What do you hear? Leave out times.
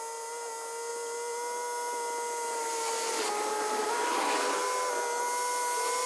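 Yanmar F195 compact diesel tractor running with its rear rotary tiller working the grassy soil.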